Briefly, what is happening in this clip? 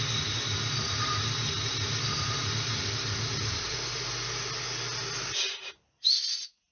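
Small CNC mill's spindle running as an M8 thread mill cuts threads in a cast aluminium part, under a steady hiss of coolant mist with a low hum.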